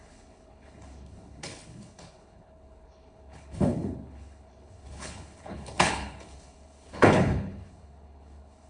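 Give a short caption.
Large cardboard shipping box being handled and pulled up and away, its flaps and sides scraping and thumping. A handful of sudden thuds.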